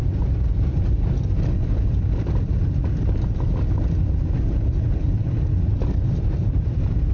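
Car tyres rumbling over cobblestone paving at low speed, with small irregular knocks from the stones, heard from inside the car.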